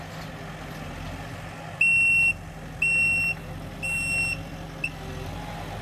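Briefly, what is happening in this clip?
Kubota SVL65-2 compact track loader's diesel engine running steadily while it works, with its backup alarm beeping in short runs as it reverses.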